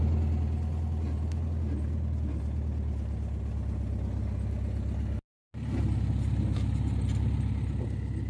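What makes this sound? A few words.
dune buggy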